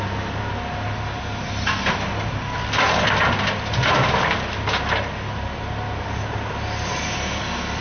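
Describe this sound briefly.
Diesel engines of a Caterpillar 345B L excavator and a Caterpillar articulated dump truck running steadily while the excavator loads the truck.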